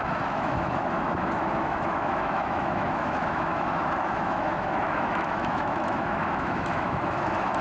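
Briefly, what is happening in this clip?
Steady roar of a large car ferry's engines running at the berth, an even noise with a low rumble beneath it.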